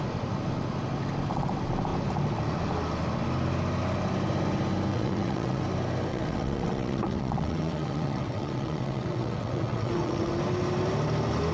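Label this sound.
bus engine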